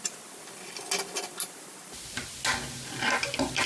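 Plastic K'NEX rods and connectors clicking as pieces are snapped together and handled: a few sharp clicks a little after a second in and again near the end, with small rattles just before the end.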